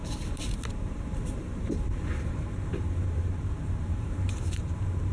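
Handling and movement noise from a handheld camera being carried through a small room: a low steady hum with a few light clicks and knocks, the sharpest one near the end.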